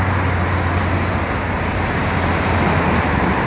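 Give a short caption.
Road traffic noise.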